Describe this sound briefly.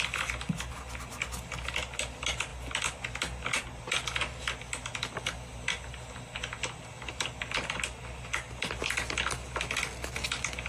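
Paper stickers and cut-outs rustling as they are handled and pressed onto a journal page, with quick, irregular light clicks and taps from metal tweezers and long acrylic nails on the paper.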